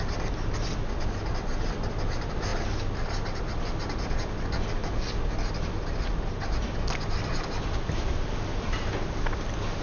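Pen writing on paper: faint, irregular scratching strokes as a line of text is written out by hand, over a faint steady low hum.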